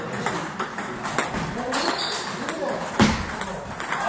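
Table tennis balls clicking repeatedly against bats and tables, hit after hit at several tables in a large club hall. A heavier thump about three seconds in.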